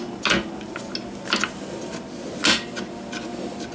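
Four scattered sharp clacks and knocks as a wooden test chassis is handled on a wooden workbench: the MDF tie board and the two wheeled bogies it joins shifting and swivelling. The loudest knock comes a little under three seconds in.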